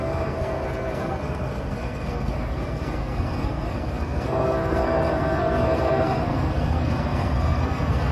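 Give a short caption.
Train passing, its locomotive engine rising and falling in pitch.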